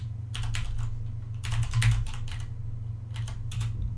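Computer keyboard typing, a few short runs of keystrokes with brief pauses between them.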